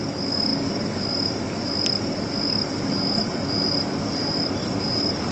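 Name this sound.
cricket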